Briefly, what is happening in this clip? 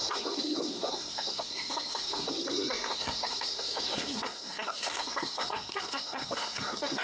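Wild chickens clucking and squawking in fast runs of short calls while they are caught and handled.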